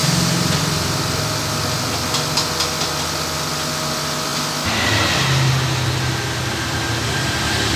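Steady hum of running machinery, with a hiss on top; the hum's tone changes abruptly about halfway through.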